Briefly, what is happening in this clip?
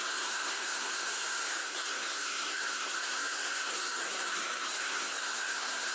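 Model train locomotive running round a layout on electrically powered track: the electric motor gives a steady whine over the rumble of the wheels on the rails.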